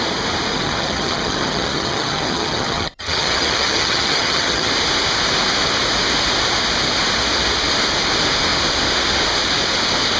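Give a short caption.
Steady rush of a mountain stream pouring over small waterfalls and cascades.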